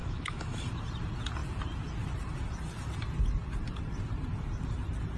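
Bolt cutters clicking as they close on a rubber swing seat and its chain, with a sharp snap as a cut goes through near the end, over a steady low rumble.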